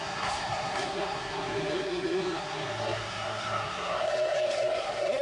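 Toshiba VVVF inverter and traction motors of a JR West 207 series 1000 subseries renewed train, heard from inside the car. The whine of several tones falls slowly in pitch as the train slows under electric braking, over a low running rumble with a few sharp clicks from the wheels.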